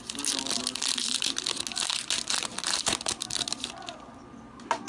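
Wrapper of a Playoff football card pack being torn open and crinkled by hand: a dense crackling for about three and a half seconds that then stops. A single sharp click comes near the end.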